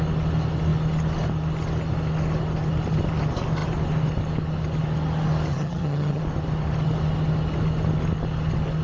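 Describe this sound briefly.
Small motorcycle's engine running at a steady cruise of 30 to 40 km/h, an even drone.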